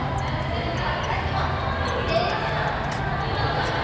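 Background chatter of other people talking in a busy room, with scattered light clicks close to the microphone and one sharper knock a little past the middle.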